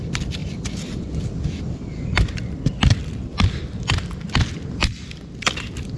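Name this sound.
firewood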